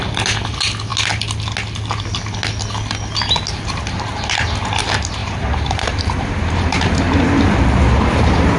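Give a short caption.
A dog chewing a raw turkey wing: a run of sharp, irregular crunches as its teeth break through meat and bone.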